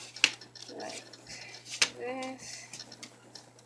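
Handling noise of a paper strip being worked with a plastic bone folder on a wooden tabletop: two sharp clicks, about half a second and two seconds in, and light paper rustling. A short bit of voice comes just after the second click, over a steady low hum.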